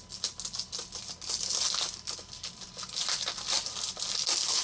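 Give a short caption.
Trading cards and plastic card sleeves and holders being handled: rustling and crinkling broken by many light clicks and taps.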